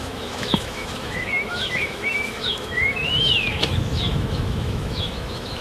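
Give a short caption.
Garden birds singing in short chirps and a few rising and falling whistled phrases, over the steady buzz of honeybees flying around the hive.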